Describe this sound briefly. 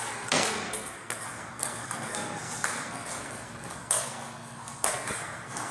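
Table tennis rally: the ball clicking back and forth off the rubber paddles and the table in a quick, irregular run of sharp taps, over a steady low hum.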